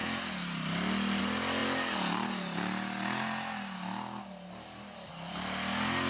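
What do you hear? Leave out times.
2024 Polaris Sportsman XP 1000 ATV's twin-cylinder engine under way, revving up and easing off again and again.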